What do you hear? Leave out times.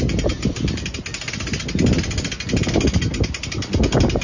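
Hand-cranked boat trailer winch being wound in, its pawl clicking rapidly as the strap draws the boat onto the trailer, with uneven low rumbling through it.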